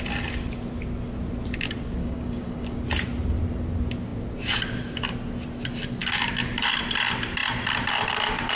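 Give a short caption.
Ratchet-like clicking and crackling: a few single clicks.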